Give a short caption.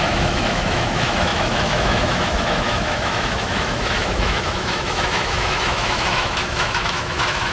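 John Deere 9400 combine harvesting corn: its diesel engine and threshing machinery run steadily, with a wavering high whine over the noise, as it passes close by.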